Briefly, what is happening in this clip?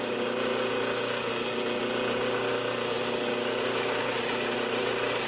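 Drill press running steadily with a 1-inch Forstner bit boring holes through pallet wood. The motor and spindle drone is even.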